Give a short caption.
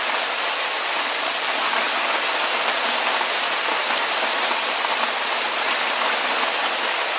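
Steady, even rain falling, a continuous hiss of many drops.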